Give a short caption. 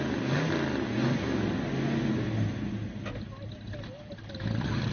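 Car engine revving up and down several times.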